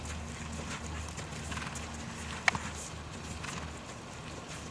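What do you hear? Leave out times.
Hoofbeats of a Hanoverian mare moving under saddle on sand arena footing, over a steady low hum.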